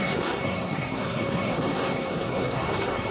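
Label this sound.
factory machinery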